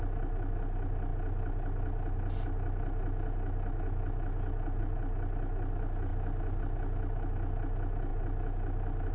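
Diesel engine of a Mercedes-Benz Citaro city bus running steadily, heard from on board as a low, even hum with no change in pitch.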